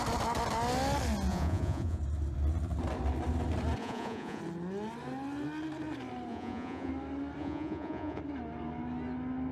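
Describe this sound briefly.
Naturally aspirated Honda four-cylinder drag race engines revving, in several short clips cut together; the revs climb and drop sharply again and again.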